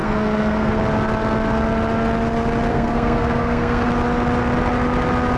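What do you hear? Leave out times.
Yamaha sport motorcycle's engine at highway speed under a steady rush of wind noise.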